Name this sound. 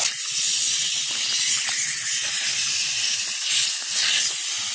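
water spray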